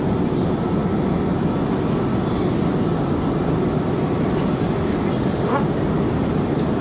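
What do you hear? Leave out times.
Steady low rumble of airliner cabin noise, the engine and airflow sound inside a Boeing 787-8 Dreamliner in flight.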